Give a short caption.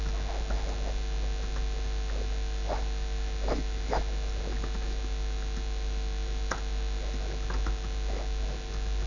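A steady low electrical mains hum, with faint, irregular clicks of computer keyboard keys being typed scattered through it.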